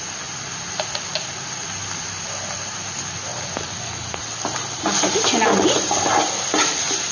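Minced chicken frying in a steel kadai with a steady sizzle and a few light spatula taps. About five seconds in, a steel spatula starts stirring and scraping the mince against the pan, louder.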